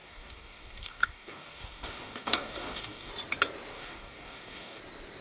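A few light clinks and taps of a utensil against a camp cooking pot, scattered over a quiet background.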